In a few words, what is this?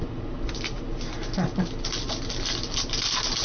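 card pack wrapper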